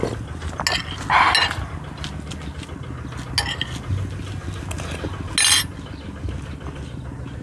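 Metal spoon clinking against ceramic plates and bowls as food is scooped during a meal: about five short, sharp clinks, the loudest a little past the middle.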